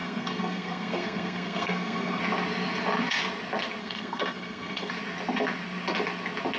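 Banquet-room background noise: scattered light clicks and knocks at irregular intervals, one sharper click about three seconds in, over a steady low hum.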